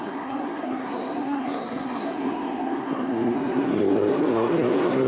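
A motor vehicle's engine approaching, rising slowly in pitch and getting louder from about halfway through, over a steady hum of distant traffic. A few short bird chirps come about a second in.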